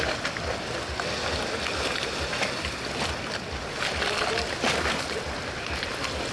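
Wind buffeting the microphone over choppy water, with small waves lapping and slapping against boat hulls in short splashes.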